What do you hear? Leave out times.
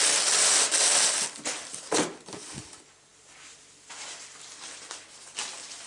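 Loud rustling and scraping of packaging as an empty cardboard shoe box is handled and closed.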